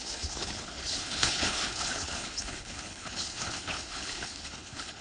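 Australian Shepherd puppies scuffling about and pushing against a nylon play tunnel: a run of rustles and crinkles of fabric and paws on grass, the loudest crinkle about one and a half seconds in.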